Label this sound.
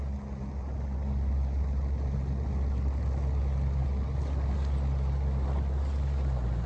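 motorboat engine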